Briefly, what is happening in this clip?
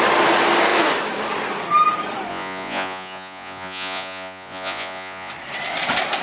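Garbage trucks at work.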